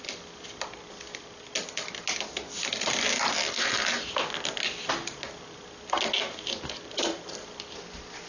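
Scattered light clicks and taps with rustling and scraping as a large decal is peeled and pressed by hand onto the hollow plastic body of a children's ride-on toy car. The rustling is densest about two and a half to three and a half seconds in, with a few sharper taps later.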